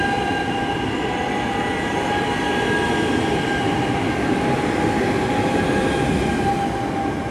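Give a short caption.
Flytoget electric airport-express train moving away along the platform: a steady electric whine of several tones over wheel-on-rail rumble. It is loudest as the last cars pass close.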